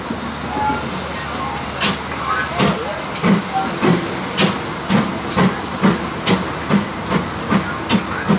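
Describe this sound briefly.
GWR 4575-class Small Prairie 2-6-2 tank steam locomotive moving slowly.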